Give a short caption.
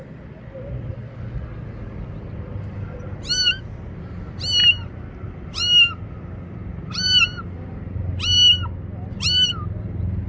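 Tabby-and-white kitten meowing for help in short high-pitched calls.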